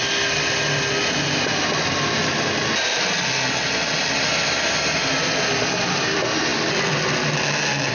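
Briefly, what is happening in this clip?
Skilsaw carpentry chainsaw, a corded saw with a chain bar, running steadily as it cuts down through a stack of wooden I-joists. It runs smoothly, without chatter.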